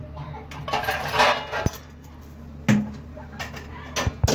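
Dishware being handled: a short scraping rustle about half a second in, then a few sharp clinks and knocks, with a quick cluster of them near the end.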